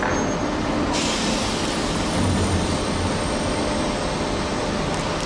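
Steady mechanical din of a crane hoisting a loaded remote-control clamshell grab full of coal, with a low hum underneath and a hiss that comes in about half a second in.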